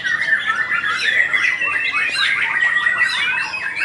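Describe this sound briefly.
Several caged white-rumped shamas (murai batu) singing over each other: a dense tangle of loud whistles, trills and chattering notes.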